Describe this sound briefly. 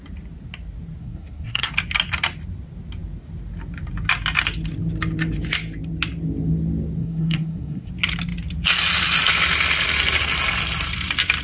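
Diecast metal scale model cars being handled: a scattered run of small clicks and taps from doors and parts being snapped and the metal bodies knocking together.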